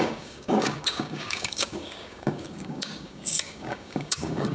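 Irregular sharp clicks, taps and soft breathy rustles very close to the microphone, the sounds of a toddler's face and hands at the camera, with a cheek kiss near the end.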